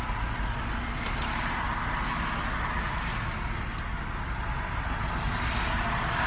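Car idling, heard from inside its cabin: a steady low engine rumble under an even hiss of air.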